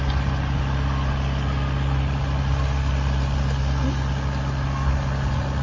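Farm tractor's engine running steadily as it pulls a disc plough through the soil, a low even drone.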